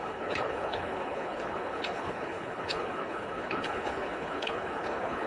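Eating sounds of a person eating rice and chicken by hand: short, sharp smacking clicks at irregular intervals, about once a second, over a steady background hiss.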